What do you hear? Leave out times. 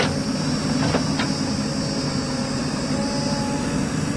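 Diesel engines of a JCB 3DX backhoe loader and a Mahindra tractor running while the backhoe digs earth and loads it into the tractor's trolley, with knocks and thuds from the bucket and soil.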